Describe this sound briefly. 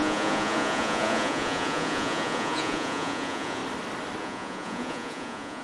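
Porsche Cayman race car's flat-six engine heard from inside the cabin at racing speed.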